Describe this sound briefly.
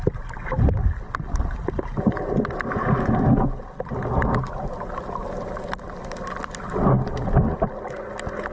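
Muffled underwater water noise from a camera held by a snorkeler, rising and falling unevenly, with many scattered sharp clicks.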